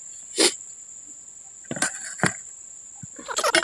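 Mostly near silence with a few faint isolated clicks, then near the end a quick clatter of clicks and scrapes: a steel serving spoon knocking and scraping against steel plates.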